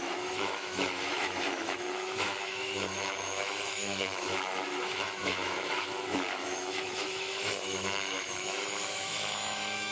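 Align T-Rex 500X electric RC helicopter in flight: a steady motor-and-rotor whine whose pitch wavers up and down as it banks and manoeuvres.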